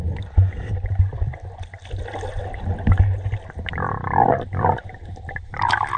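Muffled underwater sound heard through a camera's waterproof housing held just under the river surface: a low rumble with scattered knocks against the case and gurgling water about four seconds in. A sharp splash near the end as the camera breaks back through the surface.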